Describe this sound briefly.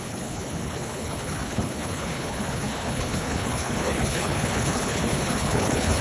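Steady rushing noise of a fast flood torrent.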